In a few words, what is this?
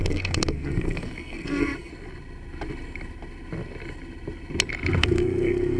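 moped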